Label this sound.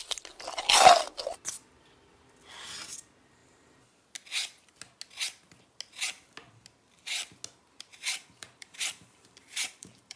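knife chopping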